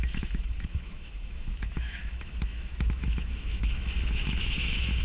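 Mountain bike riding over a rough dirt trail: wind rumbling on the camera's microphone, with frequent knocks and rattles from the bike jolting over bumps and a higher buzzing hiss near the end.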